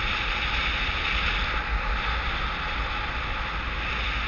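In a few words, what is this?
wind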